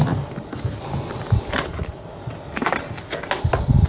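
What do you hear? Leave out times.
Plastic vapour-barrier film and adhesive sealing tape rustling and crinkling as hands press and smooth strips of tape around a plastic pipe, with irregular scrapes and rubs, some louder than others.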